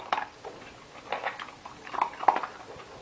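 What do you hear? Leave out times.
A Corgi gulping dog food from a plastic bowl: rapid, irregular crunching and clicking of food and teeth against the bowl.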